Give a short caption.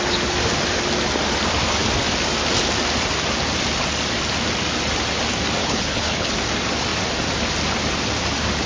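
Steady rushing splash of a small garden-pond waterfall pouring over rocks, with a few faint brief ticks on top.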